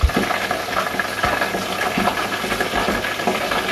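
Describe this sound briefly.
Chicken pieces deep-frying in hot oil inside a closed electric deep fryer.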